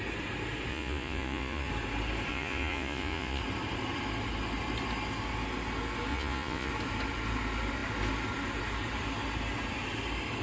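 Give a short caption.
French fries deep-frying in large woks of hot oil: a steady sizzle over a constant low rumble.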